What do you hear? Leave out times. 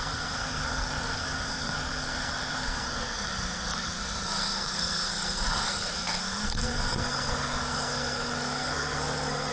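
Bass boat's outboard motor running under way, with wind rushing over the microphone.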